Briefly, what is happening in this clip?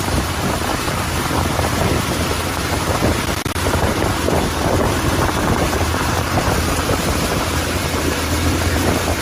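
Motorboat running at speed: a steady engine drone under wind buffeting the microphone and the rush of churned wake water.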